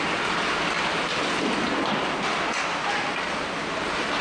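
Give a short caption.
Many hockey skates scraping and carving across rink ice in a steady hiss, with a few sharp clacks of sticks on pucks and ice.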